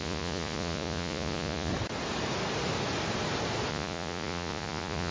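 Ravana Falls waterfall rushing steadily: a constant, even wash of falling water that breaks off for an instant about two seconds in.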